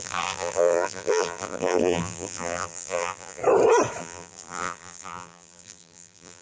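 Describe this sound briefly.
Carolina dog barking in excited play.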